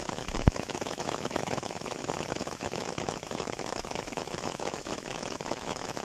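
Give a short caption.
Steady rain falling, an even hiss throughout.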